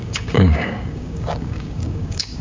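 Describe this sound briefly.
Close-miked mouth sounds from eating crunchy chips: irregular sharp, wet clicks and smacks of the lips and tongue, with chewing.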